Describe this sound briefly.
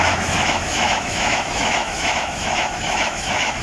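InterCity 125 High Speed Train running through at speed: the leading Class 43 diesel power car's engine drone.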